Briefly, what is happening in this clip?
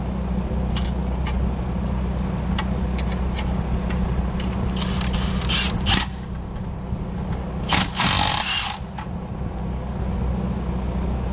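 Milwaukee cordless impact wrench running in several short bursts.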